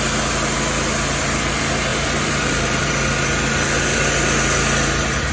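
Kohler Command engine on a zero-turn mower running steadily just after a cold restart, with a new fuel pump fitted; it has a slight surge that is expected to clean up once it warms. The engine gets louder and more throbbing near the end.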